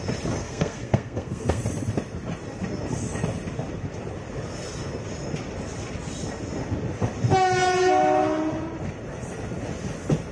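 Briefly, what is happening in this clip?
Passenger train running, heard from on board.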